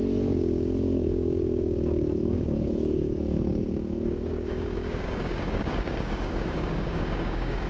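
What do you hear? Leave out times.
Quad bike engine revving up and down as it is ridden over sand, with a rushing noise over the top.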